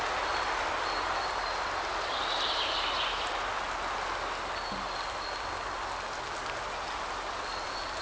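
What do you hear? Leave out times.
Steady hiss of light rain falling on foliage and ground, with scattered sharp drop clicks.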